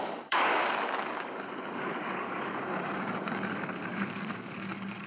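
Explosive blast inside a ship's steel interior: a sharp bang under half a second in, then a long rushing noise that slowly fades.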